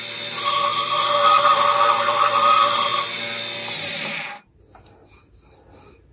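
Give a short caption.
Wood lathe running with a steady motor hum while a turning tool scrapes and cuts a burl wood pen blank, the cutting noise rising and falling with each pass.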